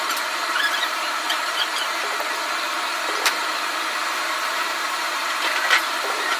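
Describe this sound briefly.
Kitchen sound sped up: voices and kitchen clatter turned into rapid, high squeaky chirps over a steady hum.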